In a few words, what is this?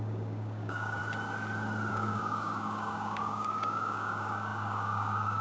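siren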